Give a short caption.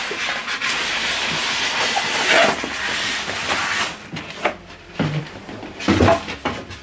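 Cardboard box and polystyrene foam packaging being handled, with scraping, rubbing and repeated knocks as the foam-packed soundbar and subwoofer are lifted out.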